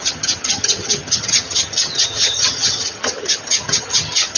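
Paintbrush scrubbing yellow paint onto a small EVA-foam pistil in quick, even strokes, about five soft scratches a second.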